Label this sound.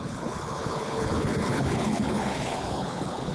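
road traffic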